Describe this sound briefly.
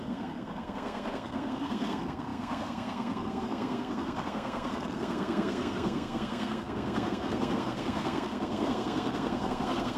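LMS 'Royal Scot' class three-cylinder 4-6-0 steam locomotive working a passenger train up a 1 in 100 climb, its exhaust beats steady and growing louder as it approaches.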